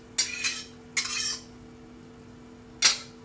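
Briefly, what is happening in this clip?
A few sharp clinks and short scrapes of crockery and a metal pot, the last clink the sharpest, over a steady low hum.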